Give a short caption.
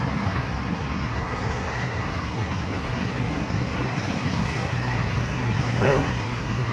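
Steady hum of road traffic.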